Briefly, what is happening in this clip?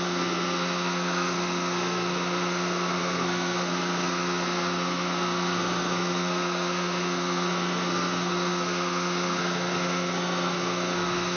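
Steady machine hum in a workshop: a constant low drone with a hiss over it, holding level without change.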